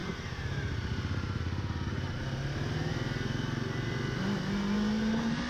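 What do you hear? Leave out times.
Motorcycle engine running while riding, its revs rising and falling with the throttle.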